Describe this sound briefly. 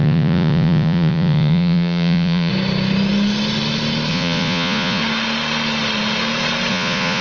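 Turbocharged diesel engine of a John Deere super/pro stock pulling tractor under full load, dragging a weight-transfer sled.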